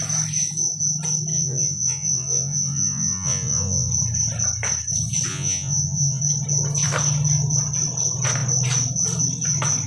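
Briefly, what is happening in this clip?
Night crickets in a steady high-pitched trill over a low steady hum, with scattered short clicks and scrapes from a knife cutting jackfruit.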